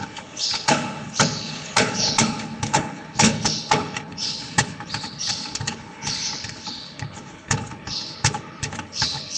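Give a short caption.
Screwdriver clicking and tapping on the metal motherboard screws and steel case as the motherboard's screws are undone.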